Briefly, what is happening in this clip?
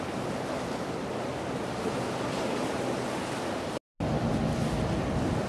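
Choppy sea water washing against the rocks of a stone breakwater, a steady rushing noise with wind on the microphone and a faint low hum underneath.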